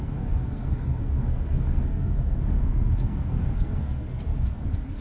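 Steady low road rumble of a car driving, heard from inside the cabin.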